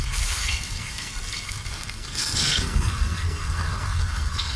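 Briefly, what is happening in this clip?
Chicken drumettes sizzling and crackling on a wire grill over charcoal as sauce is basted onto them, with scattered sharp pops.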